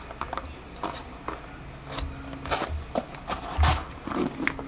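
Small cardboard box being opened by hand: the tuck-in lid pulled free of its slot and lifted, a run of short cardboard scrapes, taps and rustles, loudest about three and four seconds in.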